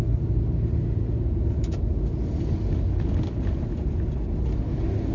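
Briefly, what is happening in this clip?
Steady low rumble of a car's engine and tyres on the road, heard from inside the cabin while driving.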